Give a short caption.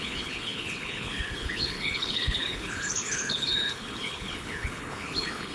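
Several songbirds singing in woodland: short chirps and phrases.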